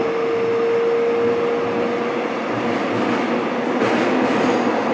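Seoul subway train running between stations, heard from inside the car: a steady running noise with a held whine that fades out about halfway through, then the noise grows louder and brighter near the end.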